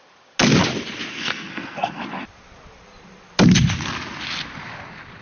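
Two rifle shots about three seconds apart, each followed by an echo that rolls away over a second or two.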